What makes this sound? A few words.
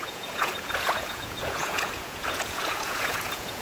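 water splashing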